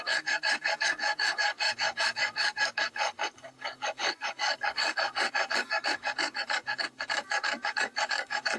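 Fine half-round wood rasp filing the inletting channel of a wooden rifle stock with light pressure, in quick, even back-and-forth strokes at about six a second, taking down high spots so the action can seat.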